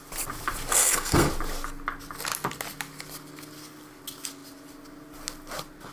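Polystyrene foam packing and cardboard box being handled as a foam-packed 3D printer is lifted out and unpacked: rubbing, scraping and clicks, with a few knocks early, the loudest about a second in. A steady low tone runs under the middle of it.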